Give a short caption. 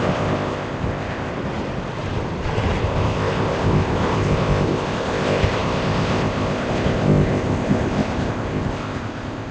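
Ocean surf: waves washing onto a shore.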